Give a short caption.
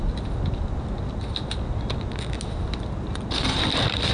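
Brown paper bag being crinkled and crumpled by hand.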